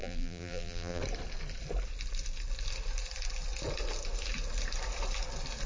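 Water heard through an underwater camera near the surface: sloshing and bubbling with a steady low rumble and many small crackles and clicks.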